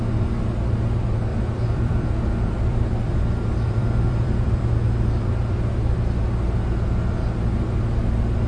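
Meitetsu 6800 series electric train running, heard from inside the car: a steady low hum and the noise of wheels on rail. A faint low tone fades out about a second in.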